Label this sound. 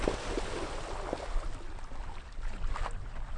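water splashing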